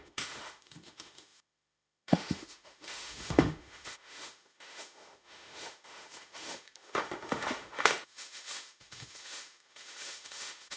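Plastic and foam packaging wrap crinkling and rustling as boxed speaker units are unpacked and unwrapped, with a few knocks as pieces are set down on a wooden table.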